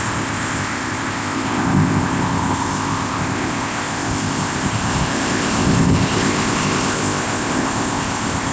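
Steady outdoor background noise: a low rumble like distant road traffic with a constant hiss above it, swelling a little around the middle.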